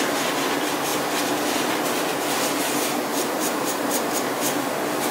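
A cloth rag rubbing and scrubbing a freshly soldered copper pipe cap, wiping off the leftover flux: faint, quick, irregular scrubbing strokes.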